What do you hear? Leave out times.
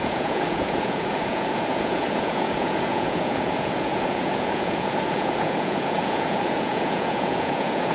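Mastallone river flowing: a steady, unbroken rush of running water.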